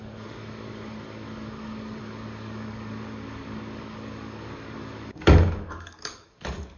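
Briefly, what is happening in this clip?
A steady low hum.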